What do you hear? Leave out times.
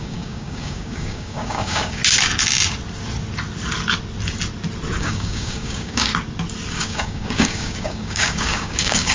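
Slime squished and kneaded by hand, giving crackles and sharp clicks.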